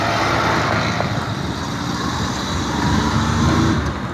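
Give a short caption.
Engine and road noise of a vehicle driving through town traffic.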